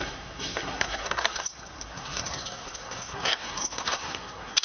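Keys jangling, with sharp metallic clicks of a door's lock and knob being turned near the end.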